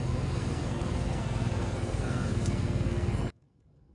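A motor vehicle engine running steadily with a low hum, among street traffic noise. The sound cuts off abruptly about three and a half seconds in.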